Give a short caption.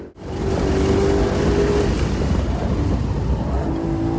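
Ford Shelby GT500's supercharged 5.2-litre V8 heard from inside the cabin while being driven hard on a race track. The engine note rises under acceleration and falls away for braking and corners, in three stretches that break off suddenly.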